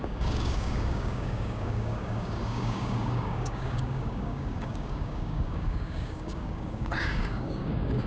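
City street traffic noise: a steady low rumble of road traffic, with a short burst of noise about seven seconds in.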